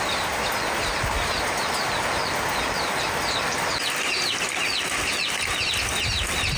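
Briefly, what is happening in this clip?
Birds chirping in quick, high, repeated calls over a steady hiss.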